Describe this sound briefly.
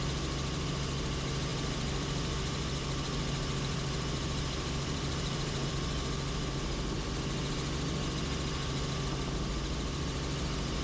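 Helicopter engine and rotor running steadily: a constant, unchanging drone with a strong low hum and a few higher steady tones over it.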